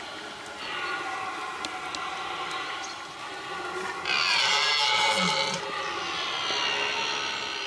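Red deer stag roaring (belling) during the rut: a run of long, drawn-out calls, the loudest about four seconds in.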